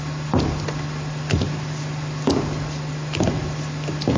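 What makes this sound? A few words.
knocks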